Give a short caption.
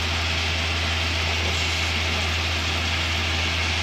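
Chicken pieces and spice powder sizzling steadily in a metal pot on the heat, over a steady low hum, with a few light clicks.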